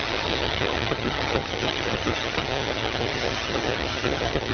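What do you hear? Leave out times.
Steam-hauled passenger coaches rolling past, their wheels clattering over rail joints in a steady rumble with clicks.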